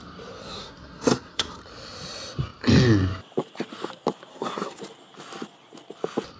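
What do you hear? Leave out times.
Close-up eating sounds: chewing and crunching.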